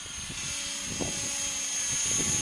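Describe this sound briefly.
Radio-controlled helicopter flying, its rotors and motor giving a steady high whine whose pitch dips and rises as it manoeuvres.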